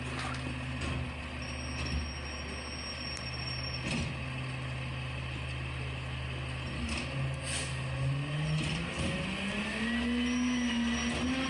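Garbage truck's diesel engine running at a steady idle, then revving up about seven and a half seconds in, holding high for a few seconds and winding back down near the end, with a few sharp clanks along the way.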